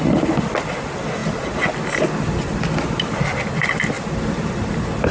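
A few faint clicks and taps over a steady low room hum, the sharpest about a second in and again near the end.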